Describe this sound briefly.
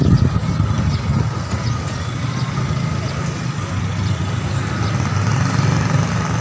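Outdoor traffic noise.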